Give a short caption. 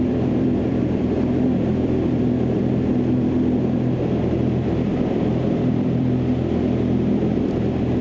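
Indoor skydiving vertical wind tunnel running at flying speed: a loud, steady rush of air with a low, steady hum from its fans.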